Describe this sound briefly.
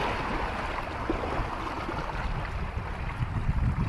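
Wind rumbling on the microphone over small sea waves washing against shore rocks.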